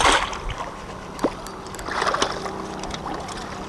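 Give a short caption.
A small hooked lake sturgeon splashing a few times in shallow water as it is brought to shore.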